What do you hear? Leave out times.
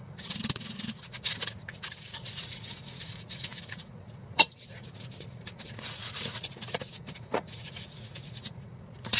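Dried bottle gourd shaken upside down, its loose seeds and dried pulp rattling inside the hard shell and dropping into a stainless steel bowl in scattered clicks.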